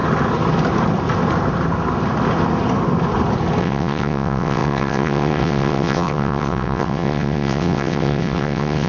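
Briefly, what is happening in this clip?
Wind buffeting the microphone and water rushing past an A-Class catamaran under sail, with a steady low hum underneath.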